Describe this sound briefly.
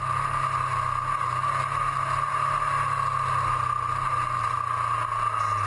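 Autocross race car's engine running hard at speed on a dirt track, heard through a camera mounted on the bonnet, with a constant steady whine over the engine note.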